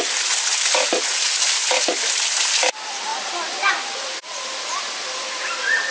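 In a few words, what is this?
waterfall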